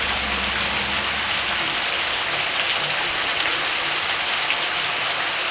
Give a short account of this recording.
Fontaine circulaire à jet ascendant, place de Coëtquen à Rennes (35000) France. Réalisée par Claudio Parmiggiani en 1992. Une Fontaine. Limite des flammes devastatrices de lincendie de 1720, la place de Coëtquen encadre la fontaine doù surgit leau pour redonner la vie. Une base circulaire, un fût couronné dun anneau, la fontaine apparait tel un puit de granit bleu. Une tête de muse endormit, taillée en marbre blanc, repose à fleur deau en son centre.